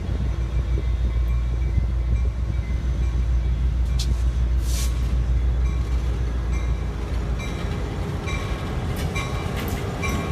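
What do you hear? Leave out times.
Norfolk Southern freight led by an EMD GP38-2 and GP59 passing, with a steady low drone of diesel engines and rolling cars.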